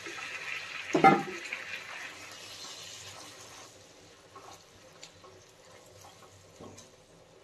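Hot water poured from a glass into masala paste frying in a non-stick pan: a hissing, splashing pour for about four seconds, with a brief louder knock about a second in. Then a faint sizzle with a few soft clicks as the gravy is stirred.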